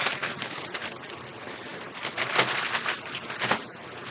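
Plastic zip-lock bags crinkling and rustling as they are opened and handled, with a couple of louder crackles about two and a half and three and a half seconds in.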